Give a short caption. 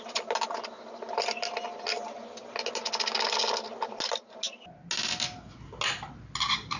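Small screwdriver working screws out of the underside of an M-Audio M-Track Plus audio interface: irregular scraping and clicking, with light metallic clinks of small screws and parts.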